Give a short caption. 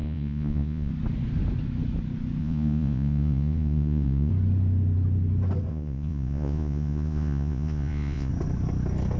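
Off-road vehicle engine running under changing throttle, its pitch rising and falling as it revs up and eases off.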